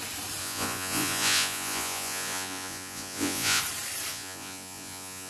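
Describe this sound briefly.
Numatic Hetty cylinder vacuum cleaner running with a steady suction hiss as its metal wand sucks shredded paper and grit off the bottom of a metal drawer.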